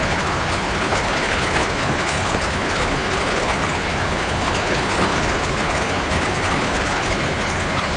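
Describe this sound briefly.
Steady rain falling, an even hiss with scattered drop ticks.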